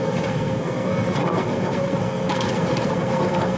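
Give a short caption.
Hyundai crawler excavator's diesel engine running steadily with a constant hum while the bucket digs into a rocky hillside, with scattered knocks and clatter of scraped and falling rock and soil.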